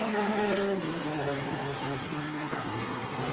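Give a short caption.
GT race car engine passing close at speed.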